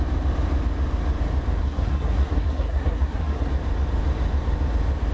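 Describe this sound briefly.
Diesel-electric freight locomotives idling at a standstill, a steady deep engine rumble.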